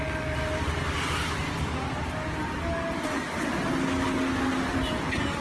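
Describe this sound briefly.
Road traffic going by, cars and motorbikes, a steady engine rumble with passing engine tones.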